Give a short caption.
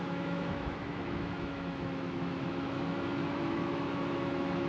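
Farm machinery running steadily, a diesel tractor engine and forage harvesting equipment, with a continuous hum whose pitch drifts slightly.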